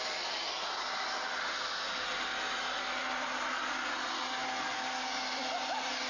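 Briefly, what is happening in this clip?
Handheld leaf blower running steadily at full power, a loud rushing air blast over a motor whine, blowing snow off parked cars.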